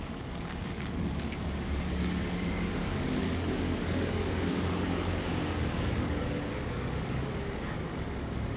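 A motor running with a low, steady hum that swells in the middle and eases off near the end.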